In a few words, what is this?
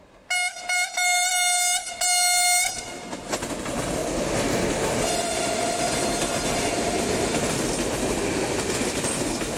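train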